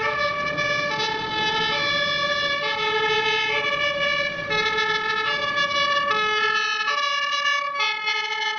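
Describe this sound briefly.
German fire engine's two-tone Martinshorn siren sounding, the two pitches alternating steadily.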